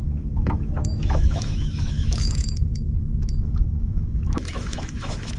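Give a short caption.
Spinning reel being cranked as a fish is reeled in.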